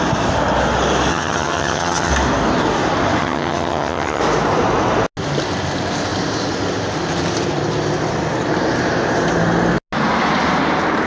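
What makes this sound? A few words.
ambient noise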